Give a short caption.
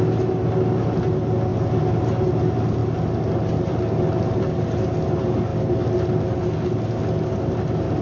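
Cummins ISM straight-six diesel of a New Flyer D40LFR transit bus running under way with its Voith automatic transmission, heard inside the passenger cabin. A steady drone over road rumble.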